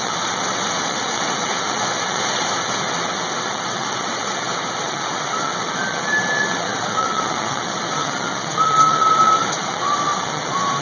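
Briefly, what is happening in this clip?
Steady hiss of heavy hurricane rain pouring onto a wet parking lot.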